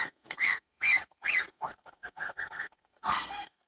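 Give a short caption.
Young domestic geese calling: a string of short, high-pitched rising-and-falling honks.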